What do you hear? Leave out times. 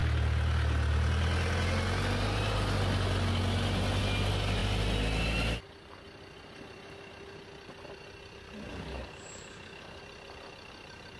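Off-road 4x4 engines working in low gear as the vehicles crawl up a rutted dirt climb.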